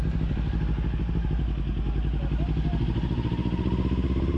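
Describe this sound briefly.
Kawasaki Ninja 400's parallel-twin engine running under way.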